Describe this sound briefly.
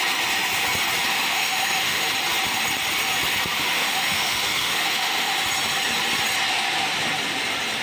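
Sawmill band saw running and ripping a Merbau hardwood board lengthwise: a steady rasping hiss of the blade in the wood over a steady machine tone. The sound shifts a few times as the board feeds through.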